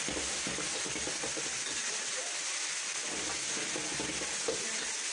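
Leafy greens sizzling as they are tossed in a hot wok over a gas flame, with a single sharp knock near the end.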